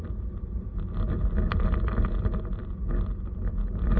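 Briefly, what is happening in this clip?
Car driving at highway speed, heard from inside the cabin: a steady low rumble of engine and tyre noise.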